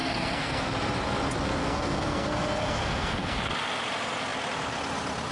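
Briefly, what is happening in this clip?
Slow-moving road vehicles driving past one after another.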